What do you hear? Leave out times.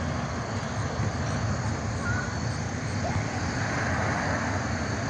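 Steady low outdoor background rumble, even throughout, with no single event standing out.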